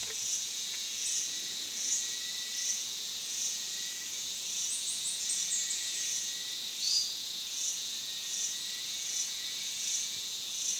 forest border sound in last days of summer season São Sebastião da Grama - SP, Brasil - forest border sound in last days of summer season
You listened insects doing noisy in a sunny day in the final of summer season near a high altitude forest in southeast of Brazil.
Região Sudeste, Brasil, 12 March, 11:54